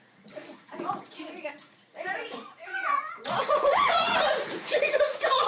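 Water splashing in a bathtub while a cat is washed, under laughing voices. About three seconds in it turns loud, with a high wavering cry over the splashing.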